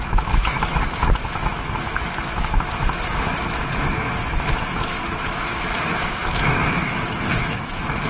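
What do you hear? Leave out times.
Mountain bike riding over a bumpy dirt-and-grass track: a constant dense rattling and knocking of the bike over the ruts, with a low rumble underneath.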